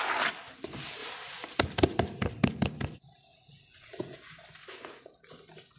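Hands squeezing and crumbling sand-cement mix in a tub. It starts as gritty crunching and rustling, then a quick run of sharp crunches comes about two seconds in. It drops suddenly to soft, scattered crackles as powdery dust falls from the hands.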